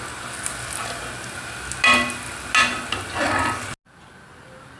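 Flour-coated broccoli deep-frying in hot oil, sizzling steadily, with two loud metallic clinks of a utensil against the pan about two and almost three seconds in, then a smaller clatter. The sound cuts off suddenly about four seconds in.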